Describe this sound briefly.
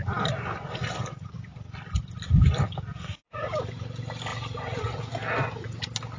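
Water splashing and sloshing in a tub of freshly caught fish, with the fish flapping, over a steady low hum.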